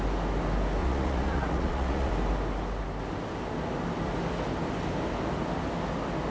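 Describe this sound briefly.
A ferry's engine runs with a steady deep hum under the rush of water and wind on deck.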